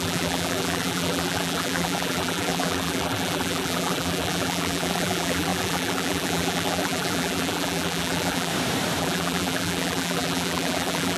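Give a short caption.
River water pouring over a low weir: a steady, unbroken rushing noise.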